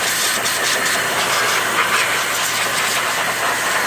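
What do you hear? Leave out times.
DataVac electric duster running without a break, its motor and air jet making a steady loud hiss as it blows dust out of an open CRT monitor. The tone of the hiss shifts as the nozzle is moved over the chassis and the case.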